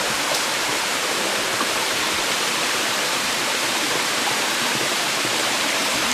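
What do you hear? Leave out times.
Waterfall rushing steadily, an even wash of falling water.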